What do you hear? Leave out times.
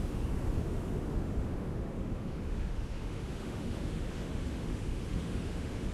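Ocean surf.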